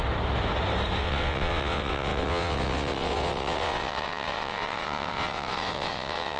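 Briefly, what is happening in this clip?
Freight train hauled by two DC Rail Freight diesel locomotives passing through at speed.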